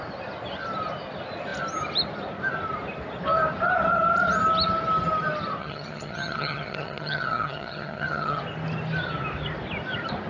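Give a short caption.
Morning birdsong.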